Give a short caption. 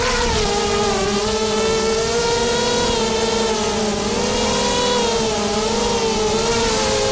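An FPV racing miniquad's four brushless motors and propellers, heard from its onboard camera: a loud, steady buzz of several close pitches that waver up and down together as the throttle changes.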